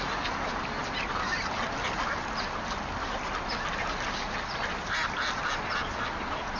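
Waterfowl calling over a steady background hiss: short, scattered calls throughout, with a brief cluster about five seconds in.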